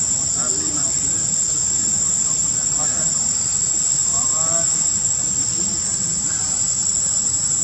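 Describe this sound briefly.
Steady high-pitched insect chorus of crickets or cicadas, with faint short chirps now and then.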